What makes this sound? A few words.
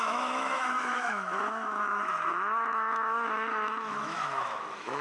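rally car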